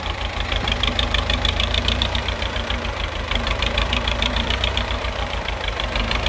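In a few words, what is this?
tractor engine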